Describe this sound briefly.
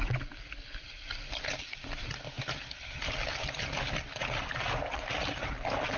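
Ocean surf churning and splashing over a waterproof-cased camera as it is carried through a breaking wave.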